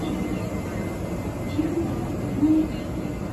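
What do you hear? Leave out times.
Electric-locomotive-hauled passenger train rolling slowly past a platform in an underground station, with a steady rumble of wheels on rail that fades gradually. A faint steady high tone runs through it, and a few louder clunks come from the wheels and cars.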